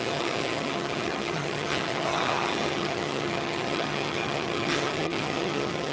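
Steady machinery hum with an even hiss, with a couple of faint ticks about two and five seconds in.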